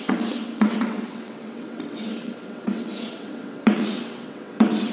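Chalk on a blackboard as a row of boxes is drawn: sharp taps about once a second with short scratchy strokes between them.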